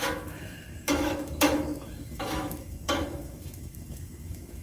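Steel spatula scraping across a flat-iron griddle plate as it is slid under pancakes to loosen them, with about five short scrapes in the first three seconds.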